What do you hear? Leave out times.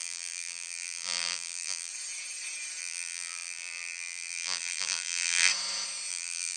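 A gouge cutting into a monkeypod bowl spinning on a wood lathe, a steady scraping hiss of the cut.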